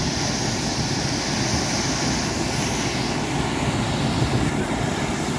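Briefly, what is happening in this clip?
Steady rumble of surf breaking on the beach, with wind buffeting the microphone.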